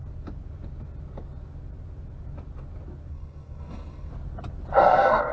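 Semi-truck air horn blasting for about a second, starting about four and a half seconds in, then a short toot near the end, sounded at a truck that is stuck. Under it is a steady low hum.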